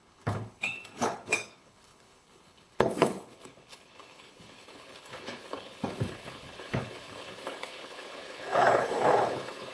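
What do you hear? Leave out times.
Crockery and cutlery clinking and knocking as a plate and a mug are set down on a kitchen worktop.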